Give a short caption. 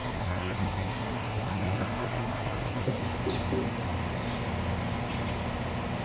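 Outdoor insect chorus: crickets trilling steadily at a high pitch, with a few short high chirps scattered through and a low steady hum underneath.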